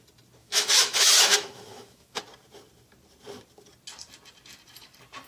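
Metal threaded rod sliding through the holes of a row of 3D-printed plastic frames, its threads rasping against the plastic in a loud scrape about half a second in, followed by a single click and faint handling noises.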